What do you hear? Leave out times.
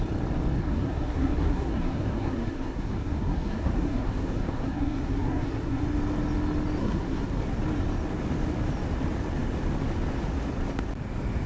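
Motorcycle riding at steady highway speed.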